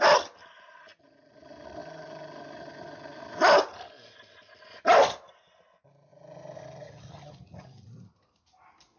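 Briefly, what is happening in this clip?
Rottweiler barking aggressively.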